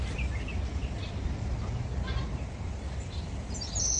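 Birds chirping, with a short burst of high chirps about four seconds in, over a steady low outdoor rumble.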